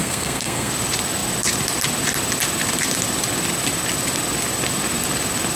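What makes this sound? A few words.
kitten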